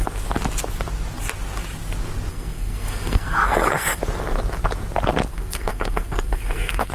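Close-up mouth sounds of eating chocolate cream cake: wet clicks and smacks of chewing, with a louder breathy rush about three and a half seconds in as a large forkful goes into the mouth, over a steady low hum.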